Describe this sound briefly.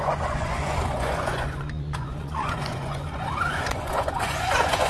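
Radio-controlled monster truck driving over grass, its motor whine rising and falling in pitch as it speeds up and slows, over a steady low hum.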